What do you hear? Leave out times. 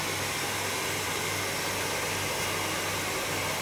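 Handheld hair dryer blowing steadily on a client's hair, running without a break.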